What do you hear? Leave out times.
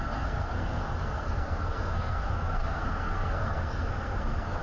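Outdoor ambience from an eagle nest cam's microphone: steady wind rumble and background hiss.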